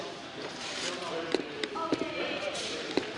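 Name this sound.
sword clash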